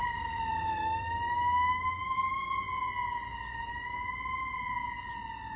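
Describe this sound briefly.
Fire engine siren wailing.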